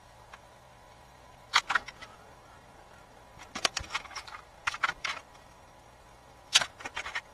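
Tin snips cutting across a corner of a thin sheet-metal blank: faint, crisp snip-clicks in four short clusters, about one to two seconds apart.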